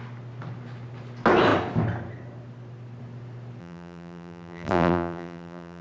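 Two loud thumps about three and a half seconds apart, each with a short echo, the first followed by a smaller knock: a hand slapped down on a wooden tabletop.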